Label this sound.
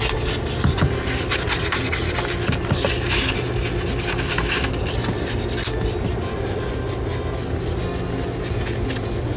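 ink blending tool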